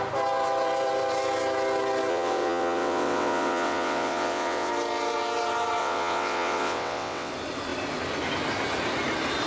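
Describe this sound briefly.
A CSX freight locomotive approaches, its rumble growing.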